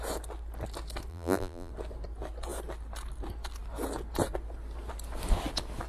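Close-miked eating: a person biting and chewing a mouthful of spicy braised food, a run of irregular short mouth clicks and smacks.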